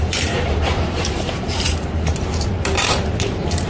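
Scattered light metallic clicks and clinks as metal parts of a ball-screw unit and tools are handled, over a faint steady low hum.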